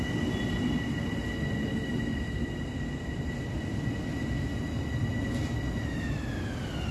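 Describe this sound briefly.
A train running past.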